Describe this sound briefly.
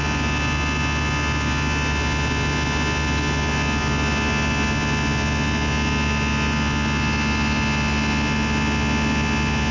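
An Airbus A321's underwing jet engine and the airflow around it, heard from inside the cabin beside the wing during the climb after takeoff.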